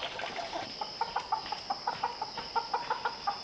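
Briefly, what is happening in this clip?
Chickens clucking over a steady high insect drone.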